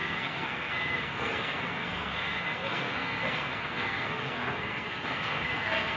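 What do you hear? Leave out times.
Bus terminal ambience: a steady rumble of idling and slow-moving bus and car engines. A faint high beep repeats at short intervals throughout, like a vehicle's reversing alarm.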